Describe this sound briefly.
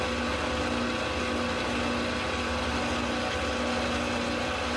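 Milling machine spindle running steadily at speed, a constant hum and whine with several steady tones, turning a ball-bearing edge finder. It starts abruptly.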